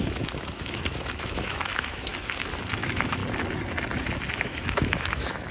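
Amtrak Wolverine passenger train passing close by: a steady rumble of the cars on the rails, thick with rapid small clicks and rattles from the wheels.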